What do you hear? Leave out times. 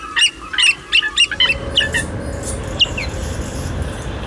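Birds calling.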